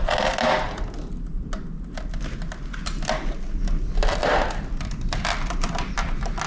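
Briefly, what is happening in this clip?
Footsteps crunching and rustling over rough ground in uneven steps.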